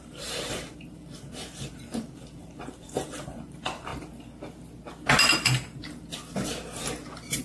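Table eating sounds: chopsticks and a spoon clicking against dishes, with chewing and lip noises. One louder, short noise comes about five seconds in.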